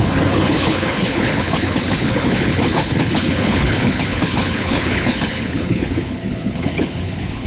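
Passenger train passing close by, its wheels clicking over the rail joints, the sound easing off as the last car goes by near the end.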